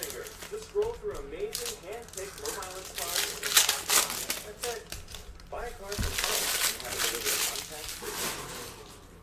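Foil trading-card pack wrapper crinkling and crackling as it is torn open and handled, loudest about three and a half seconds in, with cards handled and stacked near the end.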